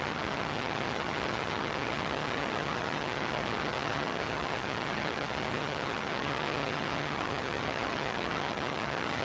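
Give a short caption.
Steady, even hiss of noise that does not change, with nothing else in it.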